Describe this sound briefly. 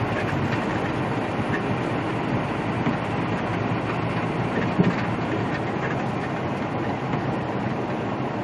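Steady road drone inside a Peterbilt semi-truck's cab at highway speed: the diesel engine's low hum under tyre noise on wet pavement.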